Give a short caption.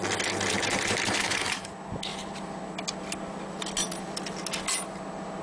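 Singer 201K electric sewing machine stitching through a thick webbing belt with a leather tab.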